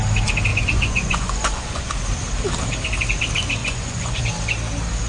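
Insects chirping in short runs of fast pulses, with a steady high tone and a low rumble underneath.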